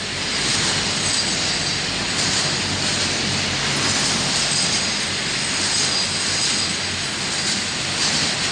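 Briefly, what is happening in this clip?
BCACBM car-carrier freight wagons rolling past close by: a steady, loud rush of wheels on rail, with a faint high wheel squeal and light clicks as the wheels cross the rail joints.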